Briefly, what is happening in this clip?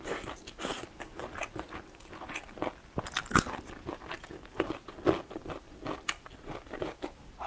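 Close-miked eating of sauced noodles with chopsticks: wet chewing and biting in a dense run of small clicks, broken by several louder slurps of noodles being drawn into the mouth.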